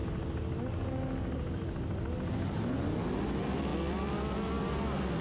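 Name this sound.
UTV engine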